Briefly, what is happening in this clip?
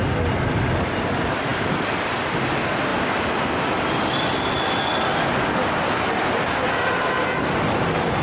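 WDP4D diesel locomotives, with 16-cylinder two-stroke EMD engines, running with a steady low rumble as they haul a passenger train.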